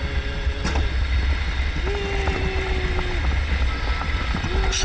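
Summer toboggan sled running fast down a stainless-steel trough: a steady low rumble with wind on the microphone. A steady high tone is held twice, each for over a second, with a knock about a second in and a sharp click near the end.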